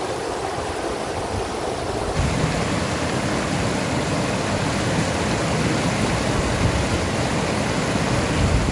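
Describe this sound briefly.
Steady rush of a small mountain river's water running over rocks.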